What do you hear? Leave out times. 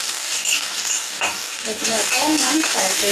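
Sliced onions hitting hot oil in a stainless steel kadai.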